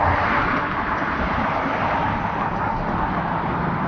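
Steady hum of road traffic on the bridge: tyre and engine noise from passing cars.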